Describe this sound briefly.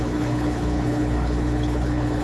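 Top-loading washing machine with a central agitator running: a steady motor hum.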